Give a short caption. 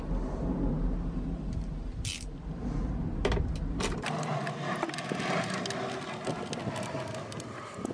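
Wiring harness and plastic connectors being handled at a truck's door pillar: rustling with a string of sharp clicks and light rattles.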